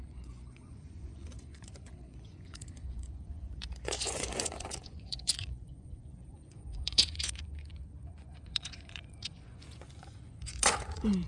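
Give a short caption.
Shallow river water splashing and sloshing in short, irregular bursts as a hand reaches into it and feet wade through it, over a low steady rumble.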